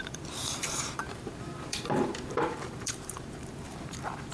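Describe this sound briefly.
Eating at the table: chewing, with scattered small clicks and clinks of utensils against dishes.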